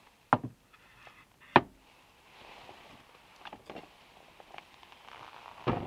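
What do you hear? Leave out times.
Groceries being handled in a storage box: light rustling of a paper bag and packaging, with three sharp knocks as items are lifted out and set down.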